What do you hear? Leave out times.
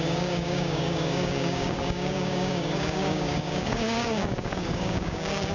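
DJI Phantom 2 quadcopter's four electric motors and propellers, heard from the camera slung beneath it: a steady buzzing drone with a clear pitch.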